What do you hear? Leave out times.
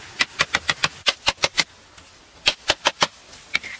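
Stone knocking on stone.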